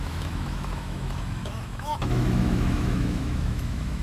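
A motor vehicle's engine running steadily in the background, growing louder for a second or so about two seconds in.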